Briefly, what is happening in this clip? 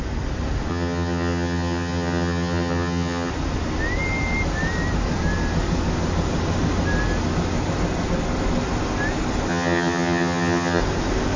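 Steady low road and engine rumble of a car driving, heard from inside the cabin, with a few faint short high chirps now and then.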